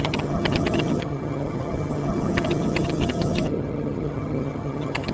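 Clicks of a smartphone keyboard as a message is typed: quick runs of taps in three short bursts, over a low steady background noise.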